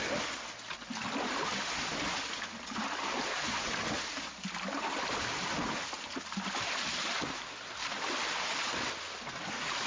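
Water splashing over and over in a shallow stream, in surges about once a second or so: water being scooped and thrown out to drain the stream bed.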